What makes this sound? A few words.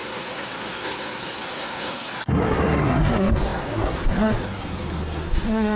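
rain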